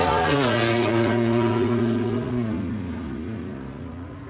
Silverstone Circuit, Towcester, UK - british motorcycle grand prix 2021 ... moto grand prix ...
moto grand prix free practice three ... copse corner ... olympus ls 14 integral mics ...
England, United Kingdom, 28 August 2021, 09:50